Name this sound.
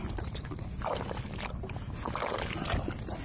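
electroshocker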